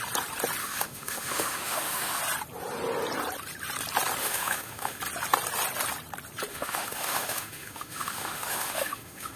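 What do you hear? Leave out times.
A soaked, gritty block being crumbled by hand, wet grit and small clumps pattering and trickling into a tub of water in repeated surges.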